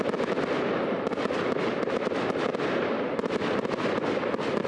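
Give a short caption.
Professional fireworks display: a dense, unbroken crackle of many bursting shells and effects.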